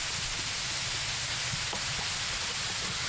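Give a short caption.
Diced carrots and green beans frying in a large wok, a steady sizzling hiss with a few faint ticks.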